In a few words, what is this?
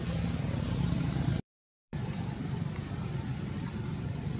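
ambient noise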